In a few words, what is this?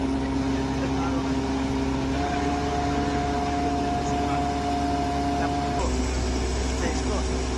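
engine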